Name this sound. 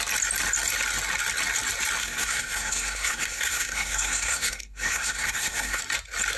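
colour pencil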